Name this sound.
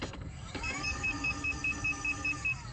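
electric unicycle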